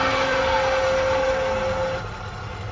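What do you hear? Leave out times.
A vehicle going away.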